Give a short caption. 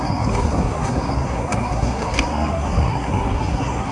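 Insects chirping in a steady, evenly repeating pulse over outdoor background noise.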